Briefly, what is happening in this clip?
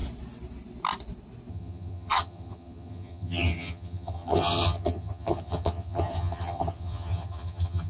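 Caique parrot climbing a curtain: its claws and beak scraping and gripping the fabric and metal rod, the curtain rustling.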